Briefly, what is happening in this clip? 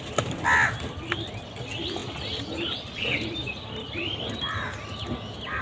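A flock of house crows cawing: short calls, singly and in quick overlapping clusters.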